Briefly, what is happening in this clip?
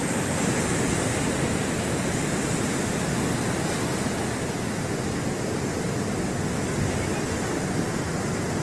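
Heavy surf breaking and washing over a rocky shore: a steady rush of churning seawater.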